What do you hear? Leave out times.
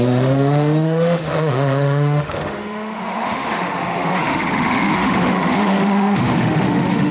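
Rally cars driven flat out one after another on a tarmac stage. Their engines rev up and drop back over and over through gear changes and lifts for corners.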